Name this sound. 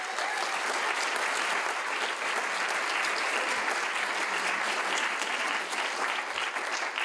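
audience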